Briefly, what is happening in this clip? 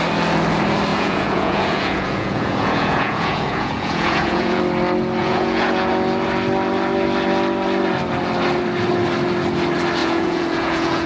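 Engines of large radio-controlled scale warbird models flying past. First a Focke-Wulf Fw 190 model passes low with its engine note falling.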